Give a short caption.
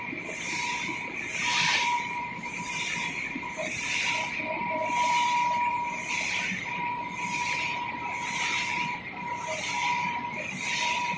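Corn flakes production line machinery running steadily.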